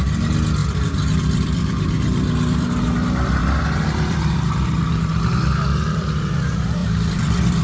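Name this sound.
car engine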